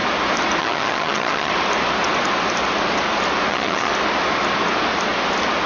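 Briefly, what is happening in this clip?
Steady, even hiss of outdoor background noise, with faint scattered high-pitched ticks.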